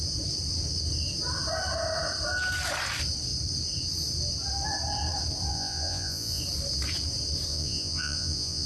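A rooster crowing faintly twice, each crow lasting about a second, over steady insect chirring. Two brief knocks, one a little after the first crow and one near the end.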